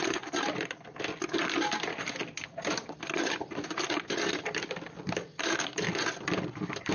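Large kapah clams dropped by hand into a stainless steel pot, clattering against each other and the metal: a dense run of hard shell clacks.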